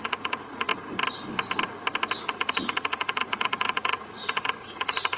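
Runs of quick faint clicks, several a second and coming in clusters, with a few short high chirps now and then.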